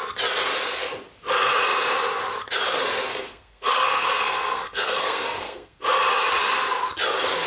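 A man taking slow, deep breaths close to the microphone, inhales and exhales alternating about once a second, with short pauses between; some exhales are blown out through pursed lips.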